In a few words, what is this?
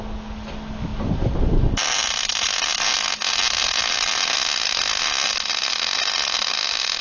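welder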